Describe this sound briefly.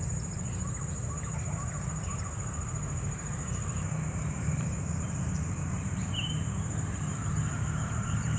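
Outdoor ambience of a rice field: a steady high insect drone with a low steady rumble beneath it. Birds call over it.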